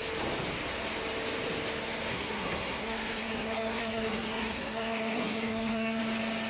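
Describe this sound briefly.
Hydraulic horizontal waste-paper baler running: a steady hum from its pump and motor over a constant machine noise.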